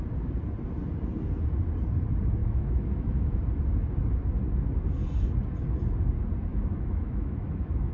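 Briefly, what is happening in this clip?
Car road noise heard from inside the cabin.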